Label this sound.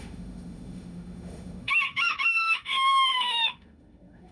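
rooster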